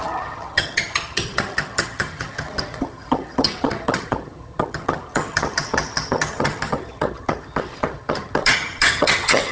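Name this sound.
rubber mallet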